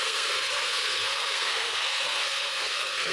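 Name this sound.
frying food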